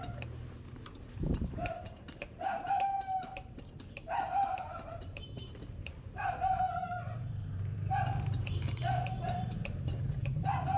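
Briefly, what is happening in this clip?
Scooter tyre being pumped up with a small mini pump.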